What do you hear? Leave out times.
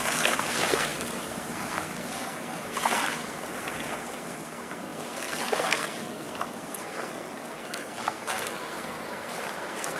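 Water lapping gently on a stony shore in small irregular splashes.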